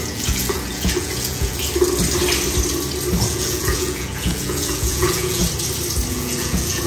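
Water running from a bathroom tap into a sink, a steady rush.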